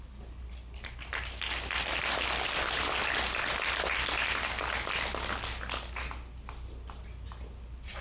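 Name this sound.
applause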